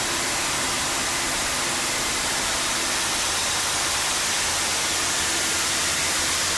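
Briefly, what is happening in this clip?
Freshly installed Blue Print small-block Chevy V8 crate engine running at a steady fast idle, held at around 2000–2500 rpm to break in the new camshaft.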